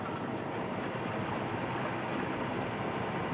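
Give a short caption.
Semi truck's diesel engine running, with road noise, heard from inside the cab while driving. The engine note rises and falls gently.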